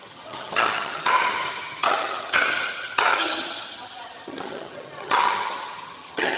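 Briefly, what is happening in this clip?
Pickleball paddles hitting a plastic pickleball back and forth in a rally.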